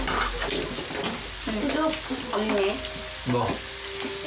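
Meat sizzling on a hot grill pan, with several sharp clinks of a fork and chopsticks against the pan and dishes.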